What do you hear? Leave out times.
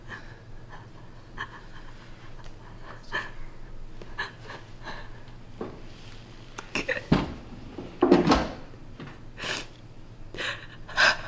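A person breathing in gasps, one short breath after another.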